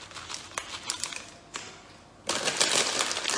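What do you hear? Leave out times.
Plastic sweet packets crinkling as they are handled and shaken out over the glasses, in crackly bursts.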